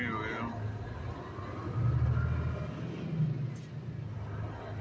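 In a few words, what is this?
truck engine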